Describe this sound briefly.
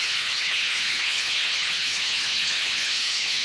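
Steady, loud hissing noise that runs on without rhythm or breaks.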